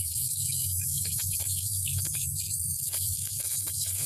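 Sliced onions added to hot oil in a kadai, sizzling with scattered crackles that grow denser near the end, over a steady low hum.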